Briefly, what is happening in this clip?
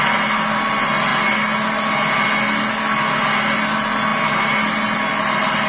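Vertical slow juicer running, its motor and auger pressing pineapple chunks into juice. It makes a steady hum that holds one pitch.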